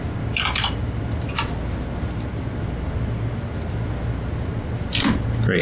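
Computer mouse clicking, a few short clicks here and there with pauses between them.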